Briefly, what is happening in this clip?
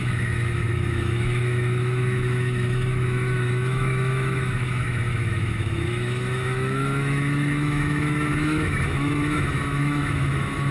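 Snowmobile engine running at a steady cruise, its pitch rising and falling a few times with the throttle.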